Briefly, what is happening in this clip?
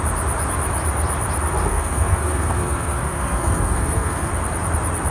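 Steady, high-pitched insect drone, like crickets or cicadas.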